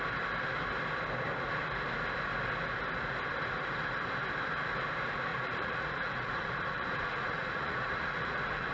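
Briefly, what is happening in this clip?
Motorcycle riding at a steady speed: an even engine drone under a steady rush of wind noise on an action camera's microphone, with no change throughout.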